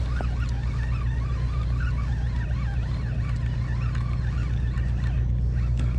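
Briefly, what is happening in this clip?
Steady low engine drone from ships on the river, with the whir and chatter of a spinning reel being cranked as a fish is reeled in.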